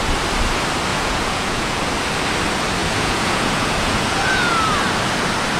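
Ocean surf washing on the beach, a steady even hiss of breaking waves.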